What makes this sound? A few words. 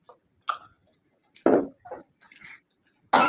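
cough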